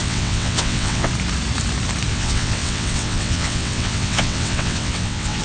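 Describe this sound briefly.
Light rain falling on leaves and wet ground, with scattered ticks of single drops.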